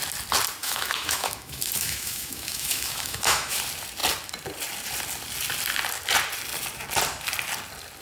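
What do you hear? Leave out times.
Slime mixed with small foam beads being kneaded, pressed and stretched by hand, giving dense irregular sticky crackles and squishes.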